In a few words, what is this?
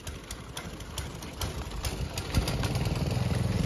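engine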